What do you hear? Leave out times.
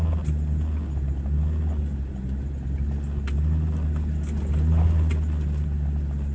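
A 4x4's engine working in low gear as the vehicle crawls up a steep, loose-rock hill. Its pitch rises and falls with the throttle.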